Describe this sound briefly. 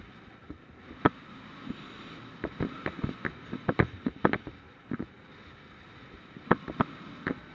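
Snowmobile riding along a groomed trail, heard from on board.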